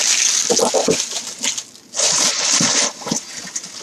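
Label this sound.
card wrapper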